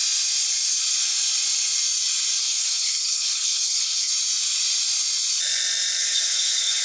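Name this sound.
angle grinder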